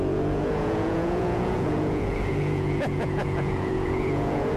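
2017 Ducati Monster 1200S's L-twin engine with slip-on exhausts accelerating hard, echoing off tunnel walls. The engine note rises, drops at an upshift about two seconds in, then climbs again.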